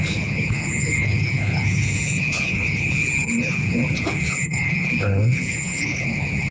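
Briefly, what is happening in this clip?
Insects chirping steadily in the background.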